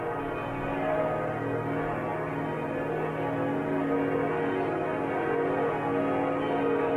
Close to place Gutenberg, Strasbourg, France - Cathedral and churches bells
Strasbourg cathedral's bell and several other churches ringing together everyday at 6pm during the lockdown caused by the coronavirus crisis.
Recorded from the window.
We can also hear some pigeons flying or walking on the roof.
Gear : Zoom H5.
France métropolitaine, France, 9 April 2020, 18:00